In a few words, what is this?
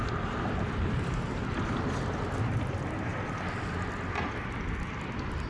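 censor bleep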